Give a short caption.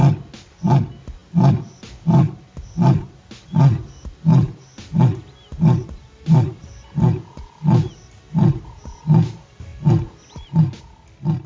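Male lion roaring.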